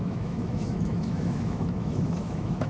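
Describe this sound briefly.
Steady running rumble inside the passenger car of a JR Hokkaido 785 series electric multiple unit travelling along the line.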